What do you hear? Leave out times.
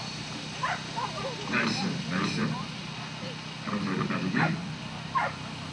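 Border collie barking in short bursts at irregular intervals, with people talking.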